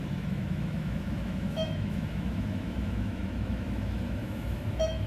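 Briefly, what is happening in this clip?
ThyssenKrupp elevator car travelling to the ground floor, a steady low rumble of the ride.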